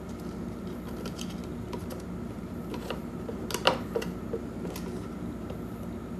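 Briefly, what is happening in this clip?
Scattered light plastic clicks and taps of small wire connectors being pushed into the sockets of a Roomba circuit board.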